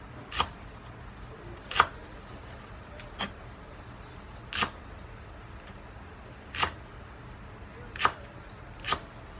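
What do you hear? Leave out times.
Kitchen knife slicing through a bunch of green onions and knocking on a wooden cutting board.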